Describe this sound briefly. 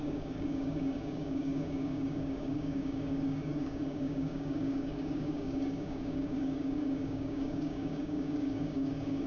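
An appliance motor running with a steady low hum at one fixed pitch.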